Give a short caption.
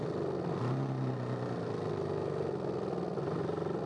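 Dirt bike engine running under way, its revs rising and falling as the rider works the throttle.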